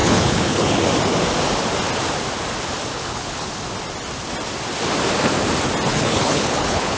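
Steady rushing noise of wind and sea, easing through the middle and rising again sharply about four and a half seconds in.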